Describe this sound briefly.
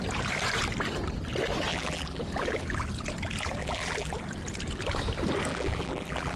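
River water splashing and sloshing in irregular bursts as a catfish is released by hand in the shallows and a wading person steps about in shin-deep water.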